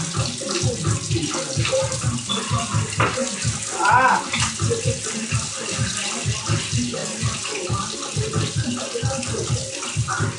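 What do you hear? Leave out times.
Whiting frying in hot oil: a steady, busy sizzle packed with small crackles.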